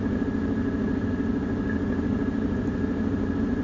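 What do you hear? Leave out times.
Steady low hum with a thin, faint high whine above it, unchanging throughout.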